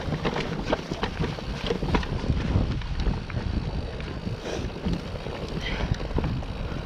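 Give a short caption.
Electric mountain bike riding down a dry dirt forest trail: tyres rumbling over the ground with frequent knocks and rattles from the bike, and wind on the microphone.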